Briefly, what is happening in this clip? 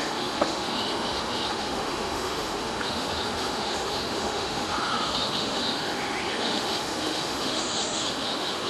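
Birds calling.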